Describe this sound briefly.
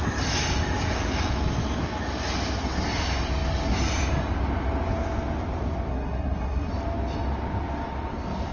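Class 43 HST diesel power cars running past on station track: a steady low engine drone under high, thin wheel squeal from the curved track.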